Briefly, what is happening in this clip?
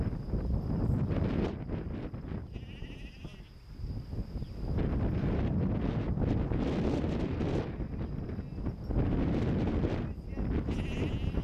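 Sheep bleating a few times over a steady low rumble.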